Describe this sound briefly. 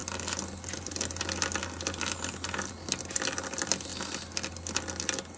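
Stainless-steel honey press working comb, with a steady low hum under dense, rapid clicking and crackling, while honey runs from its spout.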